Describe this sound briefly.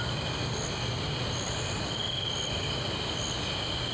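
Insect chorus.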